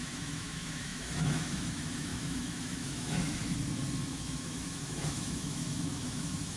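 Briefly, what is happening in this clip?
Steam locomotive working as it approaches.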